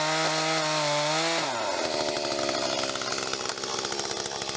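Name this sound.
chainsaw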